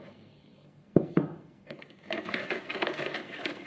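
A metal spoon stirring flour into batter in a plastic mixing bowl. Two sharp knocks come about a second in, then about two seconds in it turns into a rapid, busy run of scraping and clicking against the bowl.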